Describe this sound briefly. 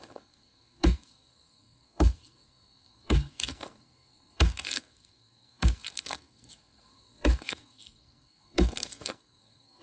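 Machete chopping into the base of a small tree trunk.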